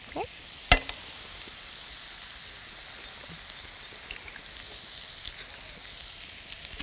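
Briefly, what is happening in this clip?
Chopped onions and smoked ham sizzling steadily in hot olive oil in a frying pan.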